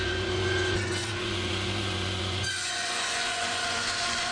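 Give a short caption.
Table saw running faintly while oak boards are crosscut to length on a crosscut sled, a steady motor whine and hum.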